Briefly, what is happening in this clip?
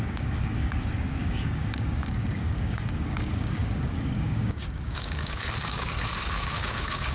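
Homemade toy buggy's two small DC motors running as it drives, with a low rumble and scattered clicks.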